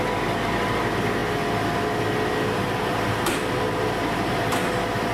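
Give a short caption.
FS D345 diesel-electric locomotive standing and idling: a steady engine hum with a faint even whine.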